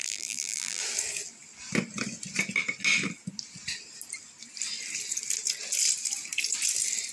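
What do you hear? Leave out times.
A lemon squeezed by hand over a plastic bowl, its juice dripping onto the food, with irregular small ticks and crackles.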